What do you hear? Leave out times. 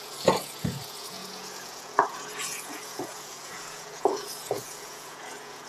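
Chicken, carrots and onion sizzling in a frying pan with freshly added soy sauce, stirred with a wooden spatula.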